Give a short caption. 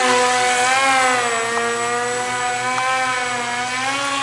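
Electric motor of a foam RC F-117 model jet, running on a 3S lithium battery, whining steadily at speed.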